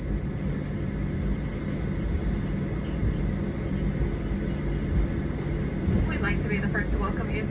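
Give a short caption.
Steady cabin noise of an airliner taxiing after landing, heard from inside the cabin: the idling jet engines and rolling make a low, even hum.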